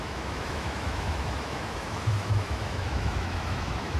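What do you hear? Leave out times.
Steady rush of ocean surf on the beach.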